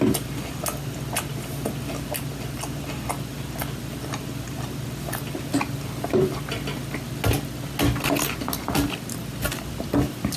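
Close-up eating sounds: a person chewing food, with scattered wet mouth clicks and smacks at an irregular pace, more frequent in the second half, over a faint low room hum.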